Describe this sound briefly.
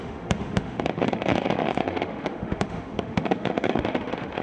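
Aerial fireworks shells bursting one after another in many sharp bangs.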